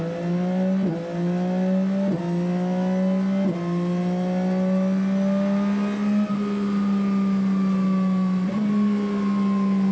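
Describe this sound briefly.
2024 Yamaha MT-09's 890 cc inline three-cylinder engine, breathing through a Dominator aftermarket exhaust, pulling hard on a dyno run. The revs climb through the gears.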